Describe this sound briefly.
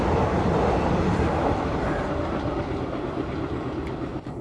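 Passenger coaches of an Indian Railways express train rolling past at speed, their wheels clattering over the rail joints in a steady rumble.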